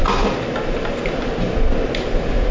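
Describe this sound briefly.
A trading card being slid into a clear plastic sleeve and a rigid plastic top-loader by hand: plastic scraping and small clicks.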